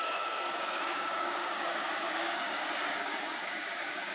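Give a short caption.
Heavy Hyundai dump trucks driving slowly past on a dirt road, engines running with tyre and road noise.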